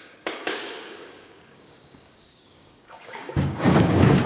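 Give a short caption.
A boat paddle splashing in the water.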